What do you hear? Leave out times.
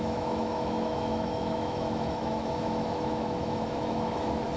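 Singapore MRT electric train running steadily, heard inside the carriage.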